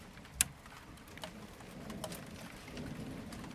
"Wednesday afternoon with storm and rain in the time of COVID19" Soundscape
Chapter XCVI of Ascolto il tuo cuore, città. I listen to your heart, city
Wednesday, June 3rd 2020. Fixed position on an internal terrace at San Salvario district Turin, eighty-five days after (but day thirty-one of Phase II and day eighteen of Phase IIB and day twelve of Phase IIC) of emergency disposition due to the epidemic of COVID19.
Start at 5:02 p.m. end at 5:48 p.m. duration of recording 45’32”